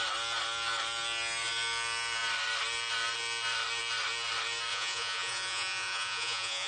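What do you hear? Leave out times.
Electric hair clippers buzzing steadily while cutting hair, the tone wavering slightly as the blades work through the hair.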